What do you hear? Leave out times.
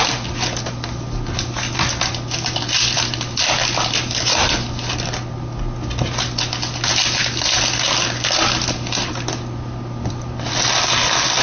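Crinkling and rustling of plastic trading-card pack wrappers and cards being handled on a table: many short sharp rustles and clicks.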